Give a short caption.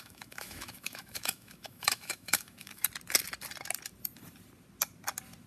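Irregular light clicks and taps of a battery-powered plastic toy train being handled while a small screwdriver works the screw of its battery cover back in.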